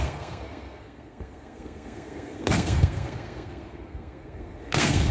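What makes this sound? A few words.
salute gun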